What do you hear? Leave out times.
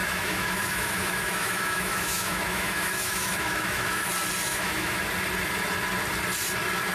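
CNC mill end mill cutting an aluminium block under flood coolant: a steady spindle hum and cutting noise with the hiss and spatter of coolant and chips.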